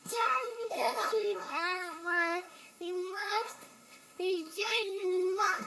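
A young girl singing in high, held notes that waver in pitch, in a few phrases with short breaks between them.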